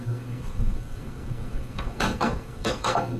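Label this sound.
nuts and bolts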